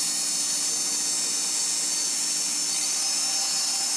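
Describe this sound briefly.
Electric rotary tool (flex shaft or Dremel-type) spinning a fine polishing wheel against the soldered seam of a sterling silver bead, a steady high whine, its tone shifting slightly late on.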